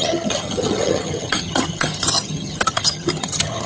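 Sharp, irregular clicks of a metal blade striking hard, dry soil. They start about one and a half seconds in: half a dozen strikes, some in quick pairs.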